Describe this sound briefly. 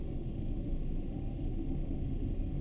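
Boeing 777-200 cabin noise while taxiing: a steady low rumble of the engines at idle and the airframe rolling.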